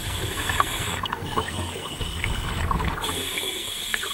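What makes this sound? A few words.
water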